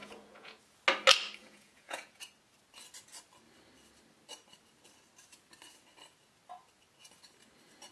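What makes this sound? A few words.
lathe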